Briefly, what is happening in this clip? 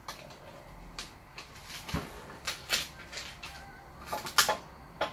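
Handling noises from a plastic screen-protector film and its backing liner being peeled and positioned on a metal installation jig: a dozen or so short clicks and crinkles.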